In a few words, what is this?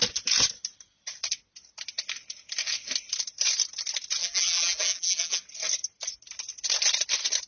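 packaging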